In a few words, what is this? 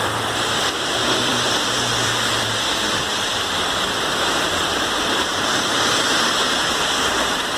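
rain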